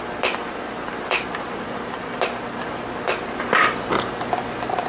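A handful of sharp, separate clicks about a second apart, the loudest a little after halfway, followed by fainter ticks, from hands handling a small amplifier circuit board and tools at a workbench.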